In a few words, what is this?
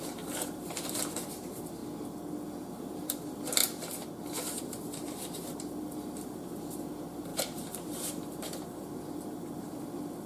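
knife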